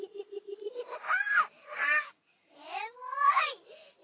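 Girls' laughter and squeals played backwards, sounding garbled. It opens with a quick stuttering run of pulses, then comes a series of sliding, high-pitched squeals, the loudest about three and a half seconds in.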